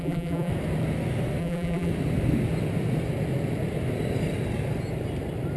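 Motor scooters running in the surrounding street traffic: a steady engine hum with road noise.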